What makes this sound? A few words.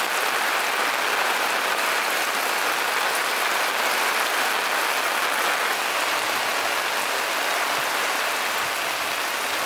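rain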